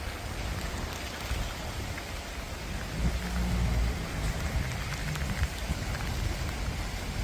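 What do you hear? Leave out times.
Steady rush of the swollen Piława river running fast and brown in flood, at bank-full just before overflowing.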